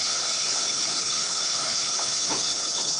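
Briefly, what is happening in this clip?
Interior running noise of a Karosa B941E articulated diesel city bus in motion, a steady engine and road hum.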